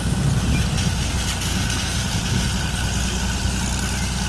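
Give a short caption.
Small passenger train pulling slowly away, its locomotive running with a steady low rumble.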